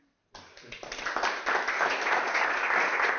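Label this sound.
audience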